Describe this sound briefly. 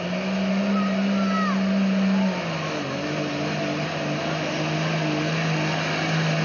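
Dodge Ram pickup's Cummins diesel straight-six pulling a sled under full throttle.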